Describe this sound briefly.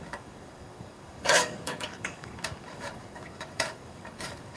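Aviation snips cutting notches in thin galvanized sheet steel.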